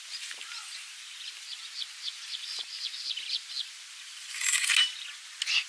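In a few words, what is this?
chirping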